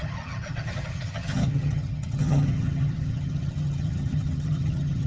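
Car engine starting, revved twice in the first couple of seconds, then running steadily.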